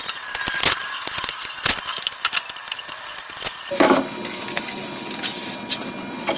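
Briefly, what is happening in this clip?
Steel parts and hand tools clinking and clanking against a machinist's vise as it is worked by hand, in a string of sharp separate knocks.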